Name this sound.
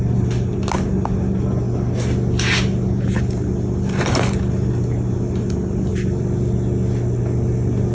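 handling noise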